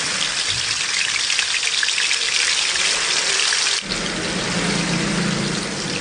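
Pieces of spice-boiled tempeh deep-frying in hot oil in a wok: a steady crackling sizzle. About halfway through, a low hum joins under the sizzle.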